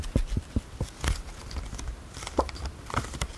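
Soft handling noises from thin plastic phone film cases: scattered light taps, clicks and low thumps with faint rustling as a case is lifted and set aside, a few more of them near the start.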